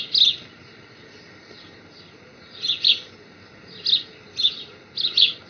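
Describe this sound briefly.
Small birds chirping.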